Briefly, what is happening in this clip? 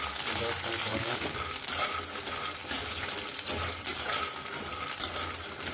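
Moong dal badi sizzling as they are lightly fried in hot oil in a metal kadhai. A metal spoon stirs them, scraping and clicking against the pan.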